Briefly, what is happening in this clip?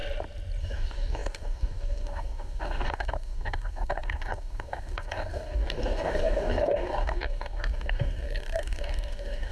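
Bottlenose dolphins heard underwater: scattered sharp clicks and high, rising-and-falling whistles over a steady low water rumble.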